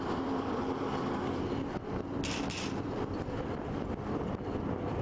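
Diesel locomotive's engine running with a steady drone over the rumble of the moving train, heard from the locomotive's outside walkway. Two short hisses come about two and a half seconds in.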